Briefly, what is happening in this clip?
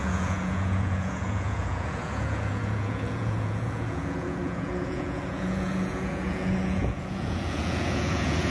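Heavy diesel trucks and cars passing on a multi-lane highway: low engine rumble and tyre noise that swell and ease as each vehicle goes by.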